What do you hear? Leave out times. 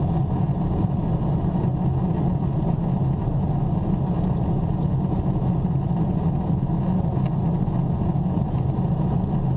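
Steady in-flight cabin roar of a Boeing 777-300ER heard at a window seat: engine and airflow noise, heaviest in a low hum, unchanging throughout.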